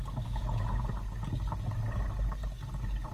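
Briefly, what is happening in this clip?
Kayak paddling: small splashes and trickling water from the paddle blades over a steady low rumble.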